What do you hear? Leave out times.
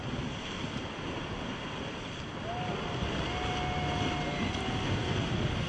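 Rough sea surging and washing over a rocky shore ledge, with wind buffeting the microphone.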